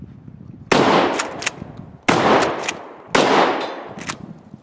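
Pump-action shotgun fired three times, a little over a second apart, each blast echoing off. Sharp metallic clacks of the slide being worked come between the shots.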